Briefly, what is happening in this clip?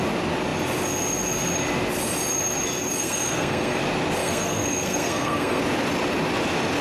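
Bombardier R142 subway car running through a tight curve, heard from inside the car: a steady rumble of wheels on rail.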